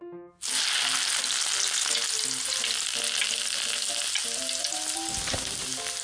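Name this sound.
frying oil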